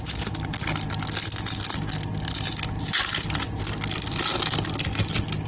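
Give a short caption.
A foil Bowman Platinum trading-card pack being torn open by hand, the wrapper crinkling and crackling.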